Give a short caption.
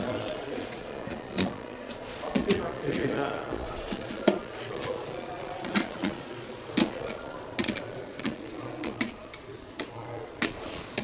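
Light clicks and taps as the plastic tip of a handheld voltage tester pen is touched against screws on electrical meter-board equipment, irregular and many times over, with a low background murmur.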